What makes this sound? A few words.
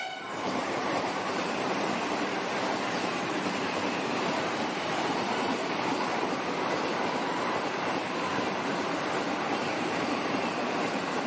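train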